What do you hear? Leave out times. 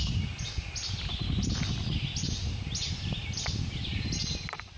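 Dawn bird chorus in northern woodland.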